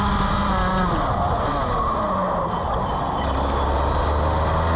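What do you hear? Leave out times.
Rotax Max 125 cc two-stroke kart engine heard onboard at racing speed, loud.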